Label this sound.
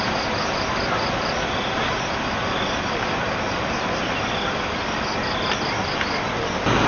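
outdoor ambience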